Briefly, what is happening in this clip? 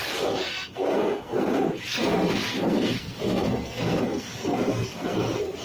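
Automatic car wash brushes scrubbing over the car, heard from inside the cabin.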